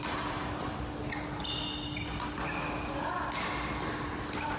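Badminton rally in a large, echoing sports hall: sharp racket-on-shuttlecock hits, with shoes squeaking briefly on the court floor and voices from around the hall.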